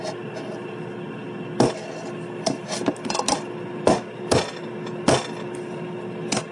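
Irregular sharp knocks and scrapes of metal on a metal loaf pan, about nine in all, as a meatloaf is loosened from the pan with a butter knife and worked free.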